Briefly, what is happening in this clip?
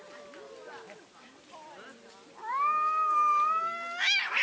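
Two domestic cats caterwauling at each other in a standoff before a fight.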